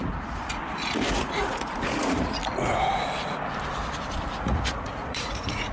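Work boots stepping on exposed roof timbers and boards, with a few knocks, the sharpest about a second in, and a brief rustle at the start.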